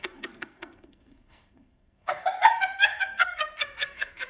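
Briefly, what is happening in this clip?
A woman laughing loudly in rapid 'ha-ha-ha' pulses, in two long fits with a short pause between them.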